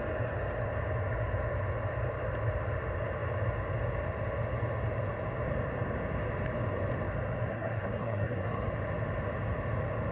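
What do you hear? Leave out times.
Steady underwater rumble with a constant droning hum, picked up by a submerged camera.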